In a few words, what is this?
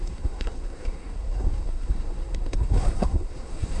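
wind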